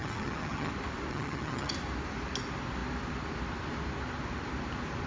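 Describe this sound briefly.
Steady rushing noise of commercial kitchen ventilation.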